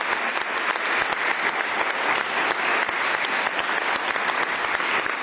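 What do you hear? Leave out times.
Audience applauding.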